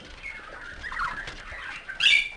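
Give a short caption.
Budgerigar chirping and chattering.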